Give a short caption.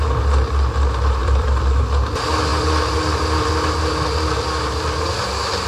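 Countertop blender motor starting abruptly and running at full speed, chopping orange pieces and nopal cactus in water into a green juice.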